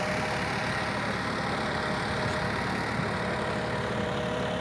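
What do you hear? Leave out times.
Massey Ferguson 9500 tractor's diesel engine running steadily at a constant speed, with a steady whine held at one pitch over the engine noise.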